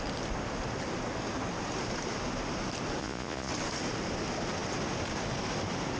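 Steady wash of ocean surf breaking on rocks, with wind on the microphone.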